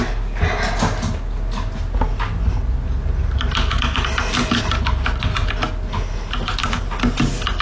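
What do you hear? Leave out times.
Typing on a computer keyboard: quick runs of keystrokes in several bursts with short pauses between.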